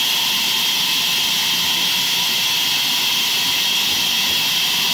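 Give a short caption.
Large band sawmill running and sawing through a walnut log: a loud, steady machine noise with a high whine and hiss that holds level throughout.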